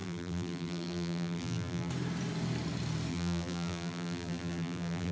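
A motor vehicle's engine runs steadily close by, a constant low drone, with a few faint metallic clicks as steel clutch plates are slid onto the clutch basket.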